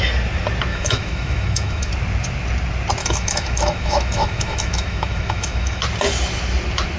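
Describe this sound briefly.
Pentalobe screwdriver driving the small bottom-case screws back into a MacBook Air's aluminium bottom panel: faint, scattered clicks and taps of the driver, the screws and the fingers on the case.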